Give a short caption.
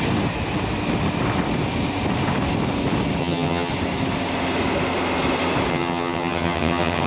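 On-board sound of a Kawasaki Ninja H2 SX, its supercharged inline-four running steadily at highway cruising speed under heavy wind noise on the microphone from a gusty crosswind.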